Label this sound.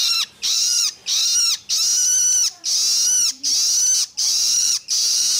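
shrike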